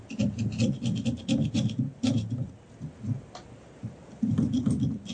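Steel screwdriver tip scraping and clicking inside the gearbox bearing of a Honda rear roller mower: a rapid, uneven run of sharp metal clicks with dull low knocks of the gearbox being handled. The bearing is worn out and has lost its rollers, the cause of the squeaky rear roller.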